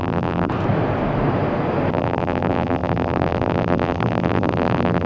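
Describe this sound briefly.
Steady rushing outdoor noise with no distinct sound standing out.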